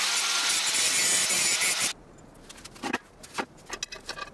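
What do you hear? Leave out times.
Angle grinder cutting and grinding steel in two long runs of loud hiss. Between the runs is a quieter stretch with a steady hum and scattered clicks.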